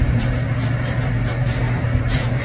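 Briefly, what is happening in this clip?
Felt-tip marker writing on paper: faint, irregular scratchy strokes.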